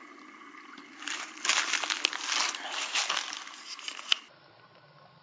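Dry grass and brush crunching and crackling for about three seconds, starting about one and a half seconds in and cutting off abruptly, over the faint trickle of a small stream.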